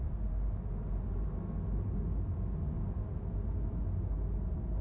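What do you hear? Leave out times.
SNCB AM08 Desiro ML electric multiple unit running at speed: a steady deep rumble of wheels on rail and rushing air.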